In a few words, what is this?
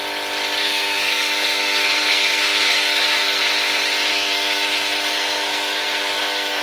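frying food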